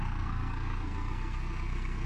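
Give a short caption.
Tümosan 52.100 tractor's diesel engine running steadily.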